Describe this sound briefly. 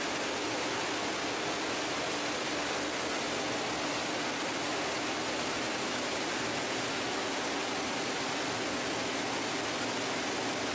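PET bottle recycling and washing machinery running: a steady, even rushing noise with a faint low hum underneath.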